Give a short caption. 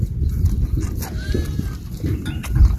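Young goat kids bleating over and over, many short, high, wavering calls.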